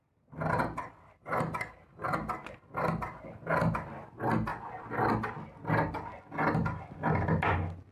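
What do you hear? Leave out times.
Large tailor's scissors cutting across a length of cloth on a wooden table.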